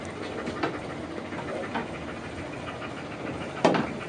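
A pool cue strikes the cue ball with a sharp click near the end, over a steady background hiss, followed at once by short vocal sounds.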